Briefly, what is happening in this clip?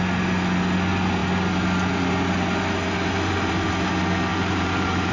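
Kubota DC70G combine harvester's diesel engine running steadily as the machine drives on its tracks across a harvested rice paddy.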